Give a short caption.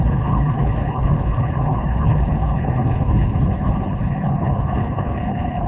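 BMW Z3 2.8's straight-six engine pulling hard at track speed, heard from inside the cabin over a constant rumble of road and wind noise. The engine note holds, breaks off and changes pitch several times as the car goes through gears and bends.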